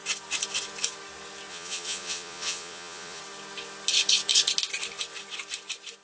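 Kitchen knife slicing a red onion on a wooden chopping board: quick taps of the blade on the board, several a second, with a faster flurry of chops about three and a half to four and a half seconds in. A faint steady hum runs underneath, and everything cuts off suddenly near the end.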